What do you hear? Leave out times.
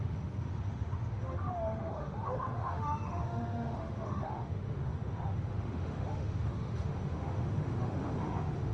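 Steady low rumble of motorbike street traffic under the chatter of a crowd.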